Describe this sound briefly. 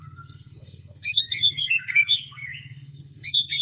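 A young white-rumped shama (murai batu), just past its spotted juvenile plumage, sings loudly in bursts of rapid, varied whistled phrases mixed with sharp high notes. There are three main bursts.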